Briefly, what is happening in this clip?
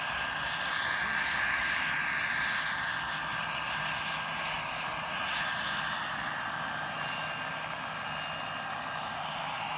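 Radio-controlled scale model of a BK 117 helicopter in flight, its motor and rotors giving a steady high whine over a rushing rotor noise. The sound colours and swells slightly as the model moves about.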